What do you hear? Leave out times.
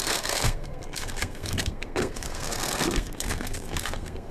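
Packaging being torn and crinkled as a 2022 Bowman Baseball jumbo box of trading cards is opened, and its foil-wrapped packs are handled. It is a continuous rustle and crackle, broken by many quick sharp crinkles.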